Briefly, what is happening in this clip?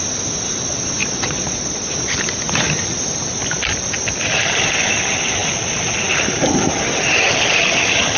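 Steady, high-pitched drone of insects in the forest.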